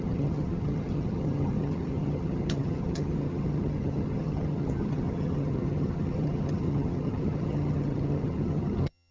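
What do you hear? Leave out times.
Airbus A320neo cabin noise in flight.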